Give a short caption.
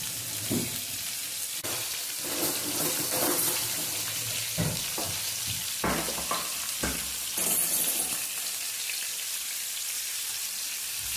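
Fish steaks frying in oil in a pan, a steady sizzle.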